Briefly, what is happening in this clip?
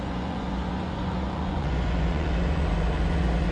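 Heavy-haul truck diesel engines running steadily under load, a low hum with a broad rumble.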